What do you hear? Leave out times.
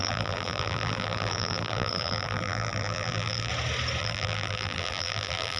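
Tractor-driven wheat thresher running steadily: the tractor's diesel engine turning the threshing machine at a constant pace, a steady hum with a faint whine.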